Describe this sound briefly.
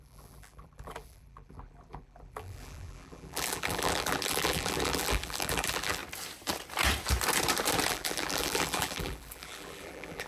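Clear plastic packaging bag crinkling and rustling as it is handled and opened.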